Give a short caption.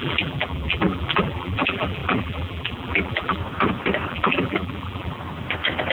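Scattered light clicks and ticks, irregularly spaced, of metal tools working on a spark plug deep in the engine bay of a 4.7-litre V8, with near silence between them.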